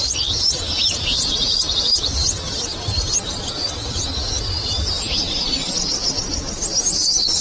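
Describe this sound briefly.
Birds chirping in a dense run of quick, high notes and short glides, over a faint low rumble.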